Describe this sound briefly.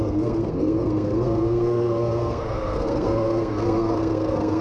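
Honda ATC250R's two-stroke single-cylinder engine running hard under race load, its pitch rising and falling again and again as the throttle is worked through the corners and straights.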